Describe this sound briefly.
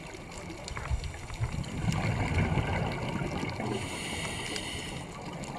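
Scuba diver breathing through a regulator underwater: a hissing inhalation alternating with a bubbling exhalation.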